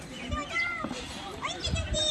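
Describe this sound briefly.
Several young players and onlookers shouting and calling over one another during a kho-kho game: short calls rising and falling in pitch.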